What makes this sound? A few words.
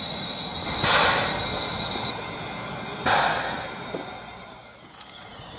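steam locomotive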